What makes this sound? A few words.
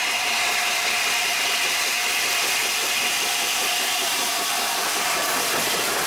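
steam locomotive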